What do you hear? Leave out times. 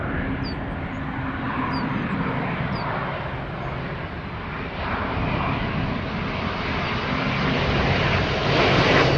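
Airbus A350-900's twin Rolls-Royce Trent XWB turbofans at approach power as the airliner flies low on final with gear down.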